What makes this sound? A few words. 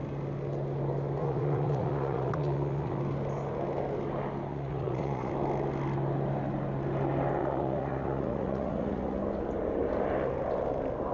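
aircraft engine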